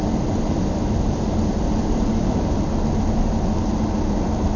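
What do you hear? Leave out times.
Car driving along a mountain road, heard from inside the cabin: steady engine and tyre rumble.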